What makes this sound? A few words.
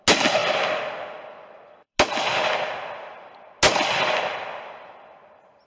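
rifle gunshot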